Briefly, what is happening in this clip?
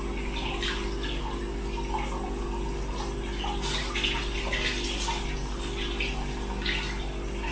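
Hot spring water pouring from a spout into a ceramic tub, with small trickling ticks.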